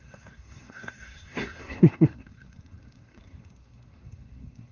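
Spinning reel on a short ice-fishing rod being cranked while a hooked fish is played. A thin whine lasts a second or so, and two sharp knocks come close together about two seconds in.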